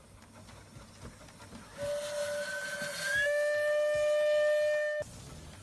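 A small tank steam locomotive's whistle blows close by as it passes beneath. It starts breathy with a rush of steam, settles into a loud steady note for about two seconds, then cuts off sharply. Before the whistle there is a low rumble of the locomotive running on the track.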